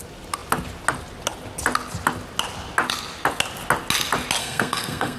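Table tennis rally: the plastic ball clicking sharply off the bats and the table, starting about half a second in and quickening to about four or five hits a second.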